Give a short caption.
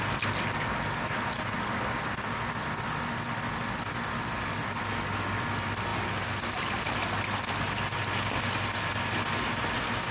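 Water from a splash-mat sprinkler's jets spraying and falling onto the vinyl mat and shallow water, a steady hiss dotted with many small drops and splashes.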